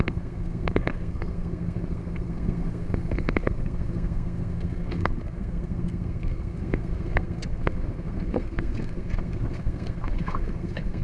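A small engine running steadily with an even low hum, with sharp clicks scattered over it, some in quick triples.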